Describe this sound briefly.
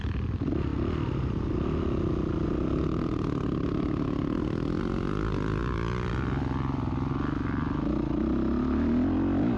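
Off-road dirt bike engine running under load as the bike is ridden over rough grassy ground, its pitch rising and falling with the throttle.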